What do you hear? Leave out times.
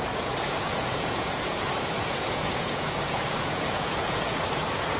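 River water rushing over a low weir and through white-water rapids, a steady, unbroken rush of water.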